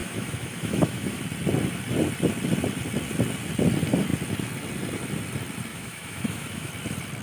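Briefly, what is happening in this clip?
Wind buffeting the microphone of a moving bicycle rider, an uneven gusty rumble.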